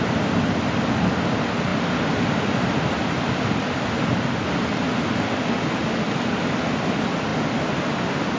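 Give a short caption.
Creek in high spring flow, its water rushing steadily over rocks with an unbroken hiss.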